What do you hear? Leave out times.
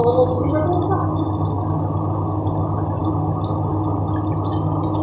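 A steady low hum from the kitchen.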